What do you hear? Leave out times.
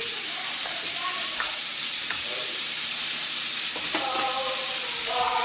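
Hamburger patties sizzling steadily as they fry in a skillet.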